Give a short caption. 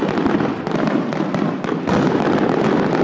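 Fireworks display of large aerial shells bursting in quick succession: a dense, continuous barrage of bangs and crackle.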